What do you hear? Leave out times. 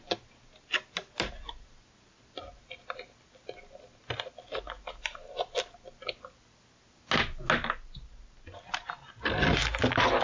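Small clicks and taps of an X-Acto knife and fingers on a clear plastic blister tray as the rubber bands holding action figures in it are cut.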